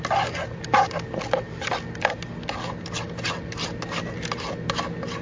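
A spoon scraping thick chocolate cake batter out of a metal pot, in short irregular strokes several times a second, over a faint steady hum.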